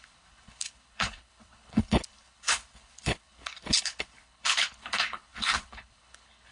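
Irregular light clicks and knocks of hard plastic GoPro camera accessories being handled, about a dozen short sharp clicks, most of them in the middle seconds.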